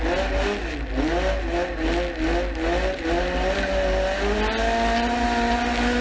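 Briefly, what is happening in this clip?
Honda Civic EG hatchback dirt race car's engine heard from inside the cabin.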